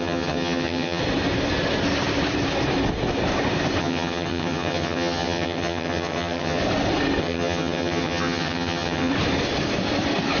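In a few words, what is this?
freight train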